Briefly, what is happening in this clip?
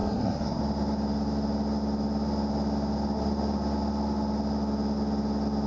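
Single-engine light aircraft's piston engine and propeller running steadily in flight, holding one constant pitch.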